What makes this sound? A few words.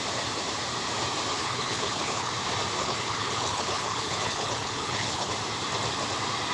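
train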